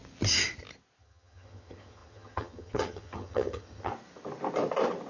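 Small toiletry items clicking and knocking as someone rummages through a zippered toiletry bag at a bathroom sink, a string of separate light knocks with rustling between them. Near the start there is one short kitchen scrape.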